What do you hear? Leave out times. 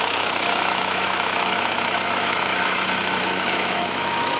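Diesel engine of an asphalt paver running steadily at constant speed while the machine lays asphalt.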